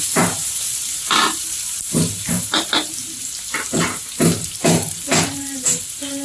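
Chopped onion, garlic and shallots sizzling in hot oil in a wok, with a wooden spatula scraping and stirring them in repeated strokes.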